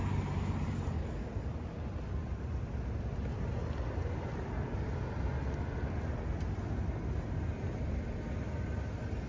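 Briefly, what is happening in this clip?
Steady low rumble of road traffic and idling vehicle engines on a city street, with no single event standing out.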